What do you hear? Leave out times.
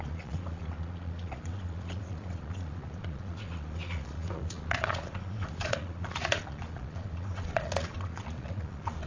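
A pit bull chewing half a raw chicken, crunching through the bones with irregular wet cracks and crunches.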